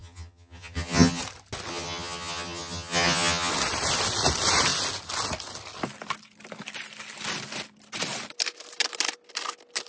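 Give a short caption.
A string of small clicks and knocks from household things being handled and put away.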